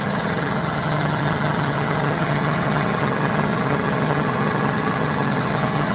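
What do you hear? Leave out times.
A 1977 JCB 2D Mk 2 backhoe loader's diesel engine is running.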